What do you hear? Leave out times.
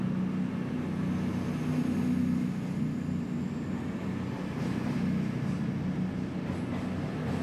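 CrossCountry Voyager diesel multiple unit running in along the platform, its underfloor diesel engines humming.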